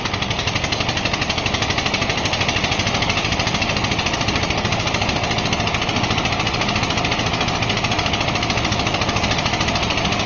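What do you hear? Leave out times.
Engine-driven rice thresher running steadily while threshing rice stalks, a loud mechanical din with a fast, even pounding beat from its engine.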